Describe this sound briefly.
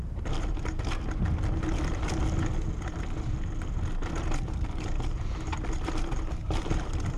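Mountain bike riding down a dirt forest trail. Heavy wind rumble on the microphone mixes with tyre noise, and knocks and rattles come as the bike rolls over roots and rocks.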